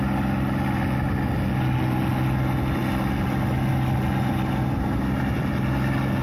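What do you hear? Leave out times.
New Holland 8060 combine harvester running steadily while harvesting rice, its diesel engine giving an even, unbroken drone.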